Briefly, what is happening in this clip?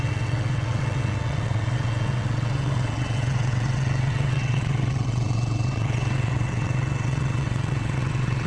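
Petrol engine of a Spider remote-controlled slope mower running steadily as the machine drives and cuts through tall grass, an even drone with no change in speed.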